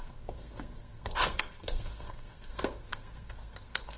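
A shrink-wrapped cardboard box of trading cards being slid and handled, its plastic wrap scratching and rustling under the fingers in a few short scrapes, the loudest about one and a half seconds in and near three seconds in.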